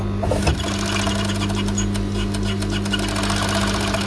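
Sewing machine stitching through folded fabric: a steady motor hum, with fast, even needle clatter that starts under a second in and runs on.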